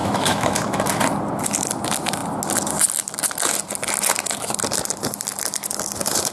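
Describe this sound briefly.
A trading card pack's wrapper being torn open and crinkled in the hands.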